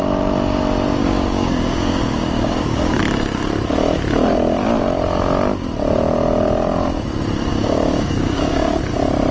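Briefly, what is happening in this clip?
Dirt bike engine being ridden hard on a rough dirt trail, revving up and easing off again and again.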